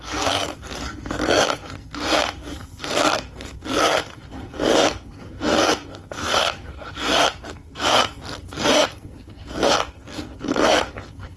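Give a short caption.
Chewing a mouthful of cornstarch.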